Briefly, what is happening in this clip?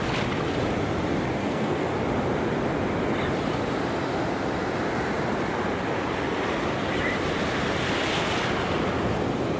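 Surf rushing and washing around in the shallows, with a few louder swells as waves break, and wind buffeting the microphone.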